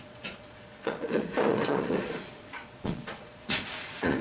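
Irregular knocks and clunks of a small metal hide-glue pot, a glue jar standing in hot water, being picked up, carried and set down on a wooden workbench. The sharpest knocks come near the end.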